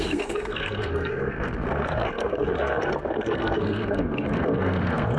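Underwater bubbling and gurgling close to the microphone as a stream of air bubbles rushes past, a dense crackle of many small pops.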